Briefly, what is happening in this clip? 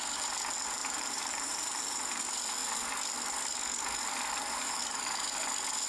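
Wood lathe spinning a glued-up stacked-bowl blank while a gouge cuts into its face: a steady shearing hiss over the lathe's running. The cut lifts off briefly a few times.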